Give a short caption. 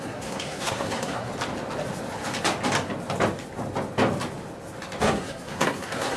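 Paper shopping bags being handled and set down on a floor, giving a dozen or so irregular rustles and knocks over a steady faint hum.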